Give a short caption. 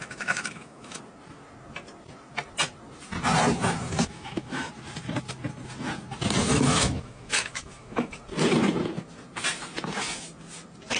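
A string of short handling sounds from household items: clicks, knocks and brief scrapes.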